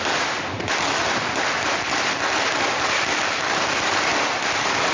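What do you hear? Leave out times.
A long 5,000-round firecracker belt (sinturon ni Hudas) going off in one loud, unbroken crackle of rapid small bangs.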